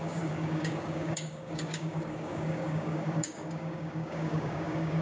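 Steady drone of running engine-room machinery with a low hum. Over it come a few sharp metal knocks and clinks, about one, two and three and a half seconds in, from turbocharger parts being handled.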